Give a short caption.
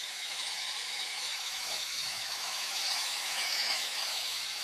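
Pressure-washer jet hissing steadily as it sprays water over car bodywork and a rubber floor mat, swelling louder a couple of times.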